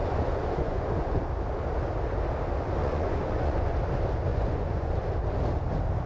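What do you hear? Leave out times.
A car driving.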